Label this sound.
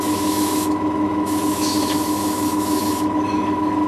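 airbrush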